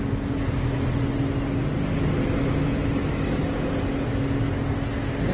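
Steady low mechanical hum with a low rumble of background noise, and a person's voice briefly near the end.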